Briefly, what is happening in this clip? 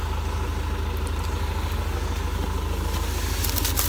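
An engine idling steadily, a low even drone with a fine regular pulse.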